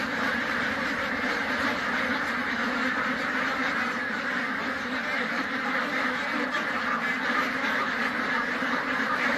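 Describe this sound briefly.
Thousands of white domestic ducks in a shed quacking all at once, a dense, unbroken chorus that keeps up at an even level.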